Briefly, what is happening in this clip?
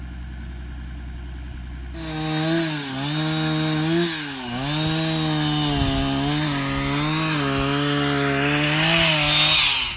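Chainsaw idling low.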